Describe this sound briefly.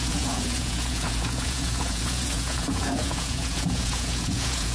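Dried anchovies frying in a pan over low heat, a steady sizzle, while being stirred.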